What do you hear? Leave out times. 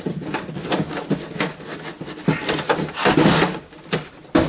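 A Senville Leto mini-split indoor unit being lifted and hung on its steel wall-mounting bracket: irregular rustling, scraping and knocking of the plastic casing against the bracket and wall.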